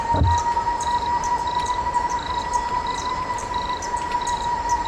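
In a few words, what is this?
insect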